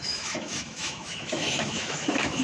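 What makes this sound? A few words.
fishing rod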